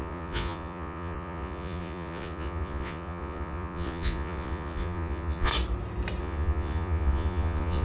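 Scattered sharp clicks of a metal spoon against a plate while eating, about seven in all at irregular intervals, the loudest about five and a half seconds in, over a low steady hum.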